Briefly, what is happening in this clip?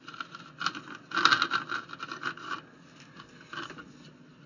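A plastic knife scraping along the rim of a small metal pie pan while trimming raw pie-crust dough, in a few short scratchy spells with pauses between them.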